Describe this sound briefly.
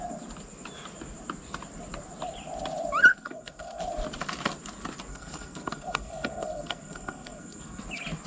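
Doves cooing in low phrases repeated over and over, with bursts of wing flapping as birds take off and land.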